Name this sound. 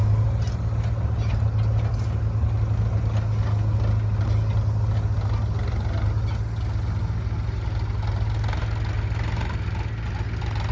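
tractor engine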